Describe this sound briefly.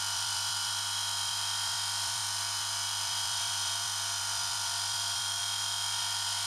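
Electric motor of an oil friction-test rig running steadily, turning a steel part against a test sample pressed on it by a 1 kg lever load in engine oil: a constant hum with a steady high whine.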